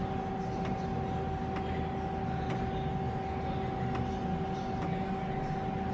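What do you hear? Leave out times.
CNC Swiss-type lathe (Nomura NN32YB2) running under power: a steady whine on two notes over a low hum and machinery noise, with faint ticks now and then.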